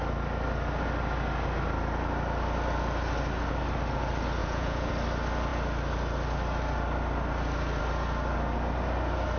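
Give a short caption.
Zero-turn riding lawn mower engine running steadily while mowing, with a constant low hum and engine drone.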